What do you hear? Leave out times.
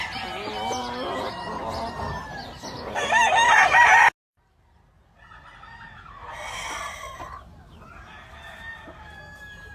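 Gamefowl roosters crowing, several calls overlapping.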